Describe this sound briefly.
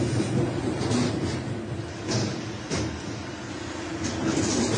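Steady machinery drone on a purse seine fishing vessel: a low hum with a higher steady tone over it, broken by several irregular knocks and clatters.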